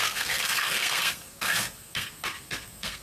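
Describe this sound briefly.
Wet concrete being smoothed by hand.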